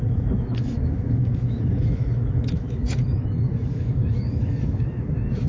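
Steady low rumble of wind buffeting the microphone, with a few sharp clicks and faint high chirps in the second half.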